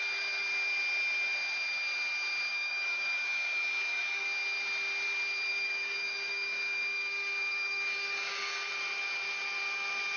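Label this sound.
CNC router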